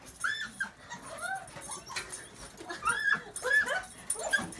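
Beagle whining and yipping in about six short, high, rising-and-falling cries: an excited greeting of its returned owner.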